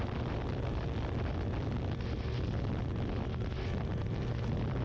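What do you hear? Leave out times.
Two-stroke snowmobile engine running hard at speed, with wind buffeting the microphone.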